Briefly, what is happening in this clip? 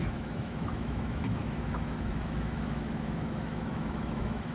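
Automatic car wash tunnel equipment running: a steady mechanical noise with a low hum and a hissing spray.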